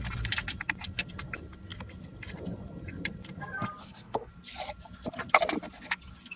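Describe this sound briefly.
Light clicks, taps and scrapes of a spray gun's paint cup and a wooden stirring stick being handled on a workbench as leftover paint is tipped out of the cup, with a few brief scraping rasps.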